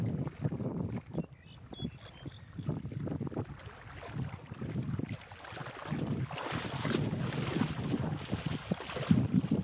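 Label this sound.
wind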